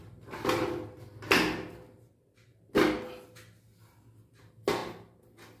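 The front cover of a Bellano gas water heater being handled and pushed into place: four separate knocks and clatters of the casing, the loudest about one and a half and three seconds in, some followed by a short ring.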